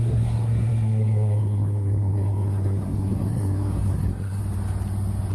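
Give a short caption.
Wind noise on the microphone.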